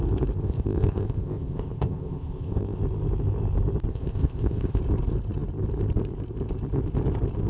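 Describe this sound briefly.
Wind buffeting the microphone of a camera riding on a moving bicycle: a steady low rumble that swells and dips.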